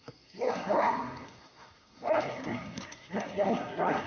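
German Shepherds barking in three bouts, each fading out before the next.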